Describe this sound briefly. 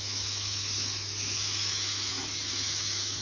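A gravity-feed spray gun hisses as compressed air atomises red 2K paint onto a car panel.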